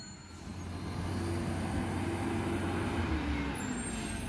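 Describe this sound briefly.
Peterbilt 320 garbage truck with a DaDee Scorpion automated side-loader arm at work.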